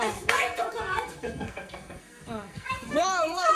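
Children talking and calling out excitedly, ending in a long, wavering high-pitched cry that is the loudest part.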